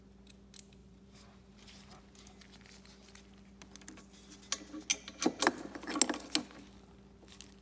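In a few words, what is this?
ratchet wrench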